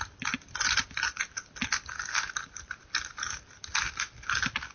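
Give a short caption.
Brand-new stickerless magnetic GAN 3x3 speedcube getting its first turns by hand.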